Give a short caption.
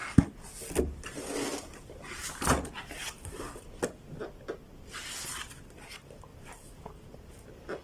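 A hardcover picture book being opened by hand and its pages turned: paper rustling and sliding on and off, with a few light knocks as the cover is laid open.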